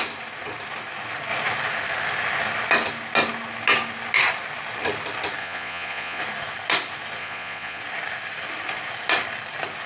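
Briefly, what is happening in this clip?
A metal spatula stirring grated carrots in a steel pan, scraping and knocking against the pan at irregular intervals, over a faint steady sizzle of the carrots frying.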